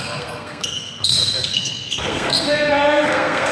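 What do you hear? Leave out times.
Basketball game in a gymnasium.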